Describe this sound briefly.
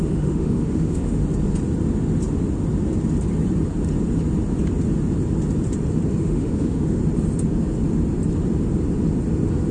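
Steady roar of an Airbus A320 airliner heard from inside the passenger cabin on final approach: engine and airflow noise with a steady hum running through it.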